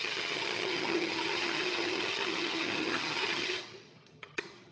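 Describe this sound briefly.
Motorized equine dental float, a guarded rotary carbide-chip disc, grinding down a horse's overlong lower cheek tooth: a steady high whine over grinding noise.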